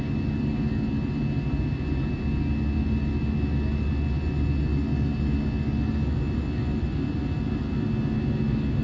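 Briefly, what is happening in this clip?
Steady cabin noise of an Airbus A320-216 climbing after takeoff, heard inside the cabin at a window seat: the drone of its CFM56-5B turbofan engines and the rush of air past the fuselage. The sound is a constant low roar with a few faint steady tones above it.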